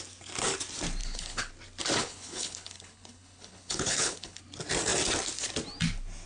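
Cardboard shipping box being cut and torn open with a knife: irregular bursts of packing tape tearing and cardboard crinkling.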